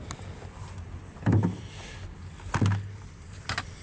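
Two dull thumps about a second and a half apart, the loudest sounds here, over a steady low hum.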